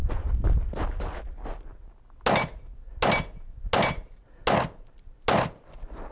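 Five 9mm shots from a Glock 19 pistol, fired about three-quarters of a second apart, with a brief ringing after each that fits hits on steel targets. Before and after the shots come quick footsteps crunching on gravel, with low wind rumble on the microphone.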